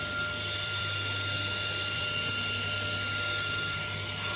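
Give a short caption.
Table saw running at full speed with a steady high whine, its blade tilted for 45° mitres, cutting through short wooden box sides several times on a mitre sled: each cut adds a brief noisy rasp over the whine.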